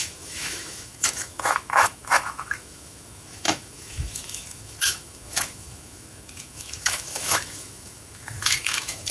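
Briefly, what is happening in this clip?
Pink slime worked by hand in a small glass jar and on a glass platter: irregular sticky crackles and squishes, with sharp clicks here and there.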